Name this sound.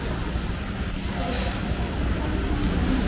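truck engine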